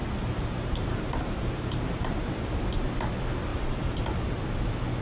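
Computer mouse clicking about ten times at an uneven pace, some clicks in quick pairs, stopping a little after three and a half seconds in, over a steady low hum and hiss.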